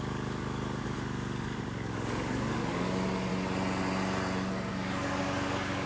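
Honda 2216 ride-on mower's 16 hp V-twin engine running steadily. About two and a half seconds in, a pitched whine rises and then holds alongside it: the noisy drive, which the owner puts down to the transmission drive, perhaps a pulley.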